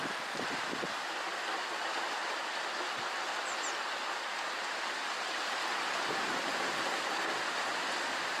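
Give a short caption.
Heavy storm rain falling steadily onto a paved square, a continuous hiss of downpour.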